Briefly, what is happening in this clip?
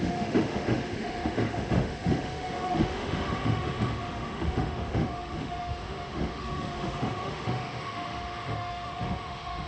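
Nishitetsu 3000 series six-car electric train pulling into the platform and slowing: its wheels clatter over the rail joints in rapid knocks.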